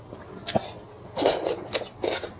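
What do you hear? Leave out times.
Close-up eating sounds of snakehead fish porridge: chewing.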